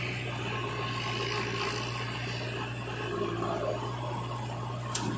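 Diesel engines of a JCB 3DX backhoe loader and a tractor running steadily while the backhoe loads soil into the tractor trolley, with a brief sharp click near the end.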